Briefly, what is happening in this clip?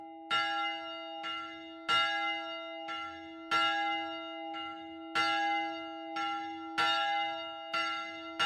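A single swinging church bell ringing.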